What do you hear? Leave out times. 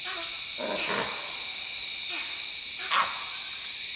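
Short, sharp animal barks, about five of them at irregular intervals.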